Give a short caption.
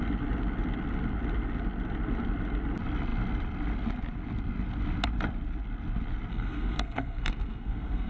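Wind rumbling on the microphone of a camera carried on a moving bicycle, with tyre and road noise underneath.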